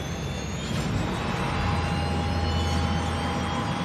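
Jet airliner engines running on the ground: a steady whine over a low rumble.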